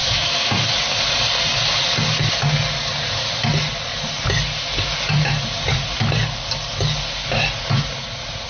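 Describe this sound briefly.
Whole shrimp sizzling as they fry with onion in a stainless steel pot, stirred with a metal ladle that knocks and scrapes against the pot.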